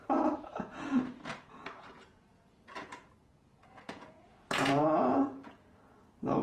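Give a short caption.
Small plastic bean pieces of a Balance Beans game being set down and moved on the plastic seesaw board.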